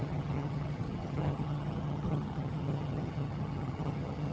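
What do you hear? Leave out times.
A moving train's steady running rumble, heard from inside the carriage, with occasional light knocks.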